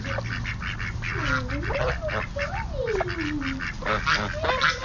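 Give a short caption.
A flock of domestic geese and ducks calling.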